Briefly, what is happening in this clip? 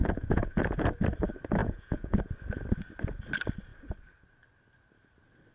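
Airsoft rifles firing full-auto bursts.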